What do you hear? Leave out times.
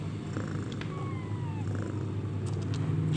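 Mother cat purring while her newborn kittens nurse against her: a loud, steady, low rumble.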